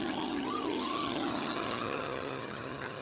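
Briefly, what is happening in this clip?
Losi Baja Rey RC trophy truck driving on gravel. The ESS One Plus sound module's simulated engine revs up and down over the hiss of tyres on loose gravel.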